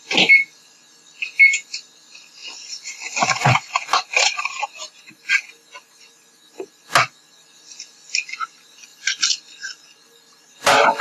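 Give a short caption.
Eggs being cracked on the rim of a stainless steel mixing bowl.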